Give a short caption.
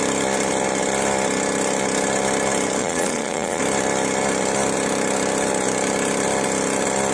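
Small fibreglass skiff's engine running steadily at constant speed as the boat cruises.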